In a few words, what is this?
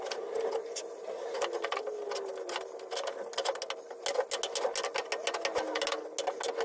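wood blocks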